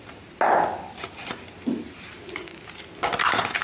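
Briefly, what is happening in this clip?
A silicone spatula pressing and scraping thick chocolate fudge mixture into a paper-lined glass baking dish, with light taps and scrapes throughout.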